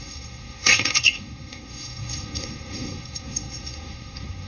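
Scissors snipping through a rolled newspaper tube: one sharp cut a little under a second in, followed by a smaller click and faint rustling of the paper tubes.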